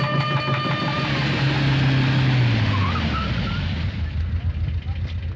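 A car running with a steady pitched hum that drops in pitch about halfway through and dies away, as the car slows to a stop.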